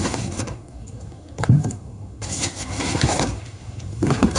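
Cosmetic product packages being taken out of a shipping box and set down one by one. There is a sharp knock about one and a half seconds in, a few lighter taps, and a burst of rustling and clattering near the end.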